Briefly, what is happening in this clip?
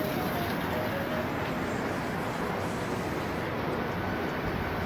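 A flooded river's torrent rushing, a steady, loud roar of water.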